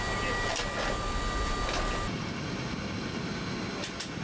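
Airfield machinery noise: a steady rumble with high steady whines and a couple of short sharp hisses or clicks. About two seconds in it cuts to a quieter steady rumble, with two short clicks near the end.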